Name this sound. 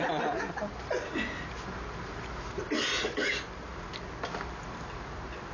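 person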